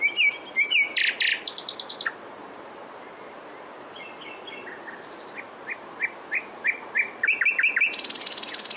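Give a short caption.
Common nightingale singing: separate phrases of repeated notes, fast trills and clear whistles.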